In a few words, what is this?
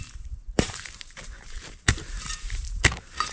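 hoe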